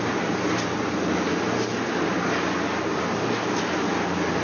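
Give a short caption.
Automated food-packaging line running, with a multihead weigher and packing machine: a loud, steady machine din with a pulsing low hum, a steady high whine and faint irregular clicks.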